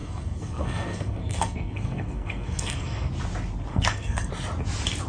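A person eating rice and curry by hand: wet chewing and lip smacks, with scattered short mouth clicks.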